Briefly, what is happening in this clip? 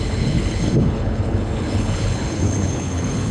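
A DD55 diesel locomotive hauling an unpowered JR East 203 series electric commuter train slowly around a sharp curve. The locomotive's engine gives a low drone as it approaches and passes. After it.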